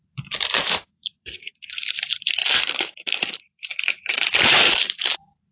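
Clear plastic sleeves of sticker packs crinkling as they are handled, in a string of short irregular bursts.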